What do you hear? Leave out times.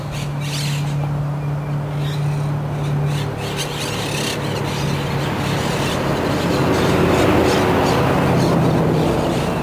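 Monk parakeets giving harsh, repeated squawks and squeals.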